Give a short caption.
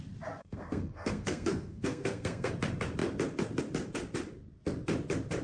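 Rubber mallet tapping a large ceramic floor tile down into its wet mortar bed to seat and level it.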